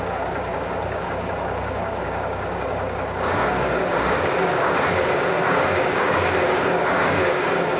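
Isuzu inline-six diesel engine running steadily; about three and a half seconds in it gets louder and stays so.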